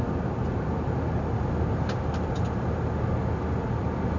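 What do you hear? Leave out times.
Inside a car driving slowly on a paved road: steady engine and tyre rumble, with a few scattered light clicks.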